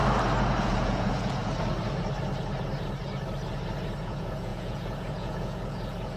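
Old panel truck rolling up on a dirt road and coming to a stop, the rush of tyres on gravel loudest at first and fading, then its engine idling steadily.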